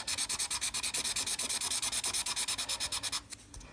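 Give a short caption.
Black felt-tip marker scribbling back and forth on paper to fill in solid black areas of a drawing.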